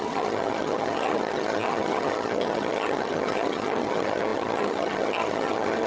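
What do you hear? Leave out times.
Bosch Logixx WAS32461 front-loading washing machine tumbling a wet load in its drum during the prewash: a steady churning of water and motor.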